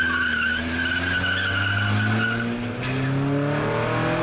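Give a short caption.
Car engine accelerating hard from a standing start and pulling through the gears, heard from inside the cabin.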